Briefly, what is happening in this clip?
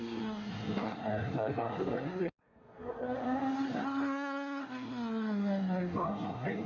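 Historic single-seater racing car engines being driven hard.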